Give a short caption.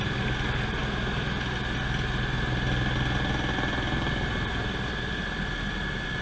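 Cabin noise of a Eurocopter EC120 Colibri single-turboshaft helicopter in flight.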